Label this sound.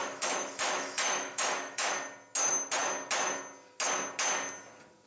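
hammer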